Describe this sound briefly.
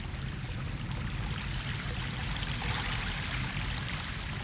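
Steady rushing noise like running water over a low rumble.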